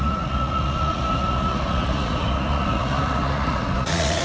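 Vintage single-engine MiG jet fighter taxiing, its jet engine running with a steady high whine over a low rumble. The whine cuts off abruptly near the end.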